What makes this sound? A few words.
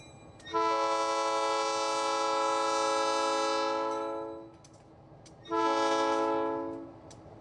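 locomotive horn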